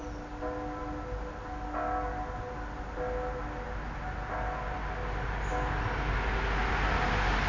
Soundscapes > Nature
Distant Church Bells with Nature/Urban Ambiance
Ambient recording capturing distant church bells ringing softly across a natural soundscape. Recorded on Zoom H4n Pro (stock mics)
rural, church, urban, ambiance, nature, countryside, cars, calm, distant, morning, bells